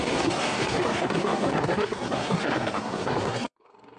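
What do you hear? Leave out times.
Sikorsky CH-53E Super Stallion heavy-lift helicopter close overhead with an external sling load: loud, rough rotor and turbine noise.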